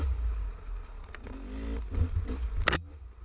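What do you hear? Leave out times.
Dirt bike engine revving up and down as it is ridden along a trail, with wind buffeting the microphone.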